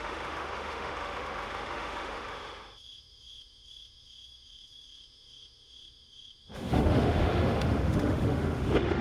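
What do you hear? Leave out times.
Thunderstorm.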